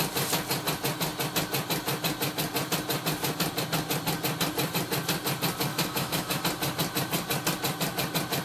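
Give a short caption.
CNY E960 computerized embroidery machine stitching at speed: a steady, rapid, even needle rhythm, running smoothly without trouble.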